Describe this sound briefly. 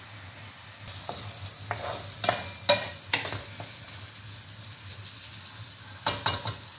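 Diced onions frying and sizzling in a nonstick pan while a wooden spoon stirs them, scraping and knocking against the pan.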